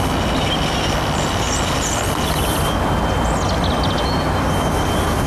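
Steady outdoor background noise with faint high chirps, and a single sharp click about two seconds in.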